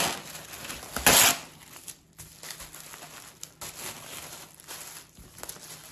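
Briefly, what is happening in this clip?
Plastic cling wrap crinkling and rustling as it is wrapped tightly around a sandwich.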